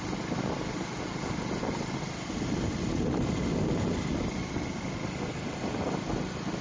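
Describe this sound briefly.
Motorcycle running steadily at road speed: a dense engine and road rumble.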